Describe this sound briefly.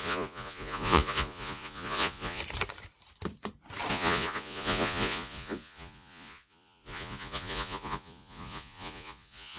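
Yellow kraft padded bubble mailer crinkling and tearing as it is pulled open by hand. The crackles come irregularly, with a couple of brief pauses.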